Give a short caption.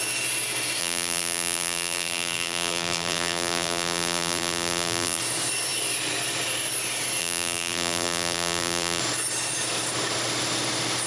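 Old Jet bandsaw running with a rusty blade, ripping a wooden board lengthwise along the fence.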